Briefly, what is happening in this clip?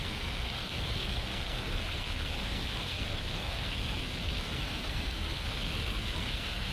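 Water falling in a curtain of thin streams from an overhead steel pipe fountain, an even, steady hiss like heavy rain.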